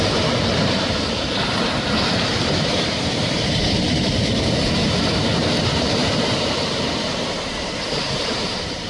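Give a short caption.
Small ocean waves breaking and washing in.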